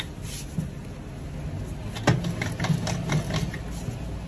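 Wooden rolling pin knocking and clacking on a wooden board as flatbread dough is rolled out, a scatter of sharp knocks, the loudest about two seconds in, over a steady low machine hum.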